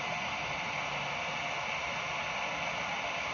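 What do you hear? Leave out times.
Hot air gun running steadily with a constant hiss of its fan and air blast. It is melting a plastic welding rod into a plastic water tank to seal a leak.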